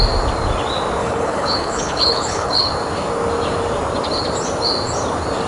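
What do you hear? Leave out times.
Japanese tit singing.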